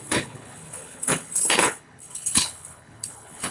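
Metal clinking and rattling from handling a sheet-metal edge guide and a small hand tool while fitting the guide to a handheld stone cutter: about half a dozen sharp clinks, with a longer rattle in the middle.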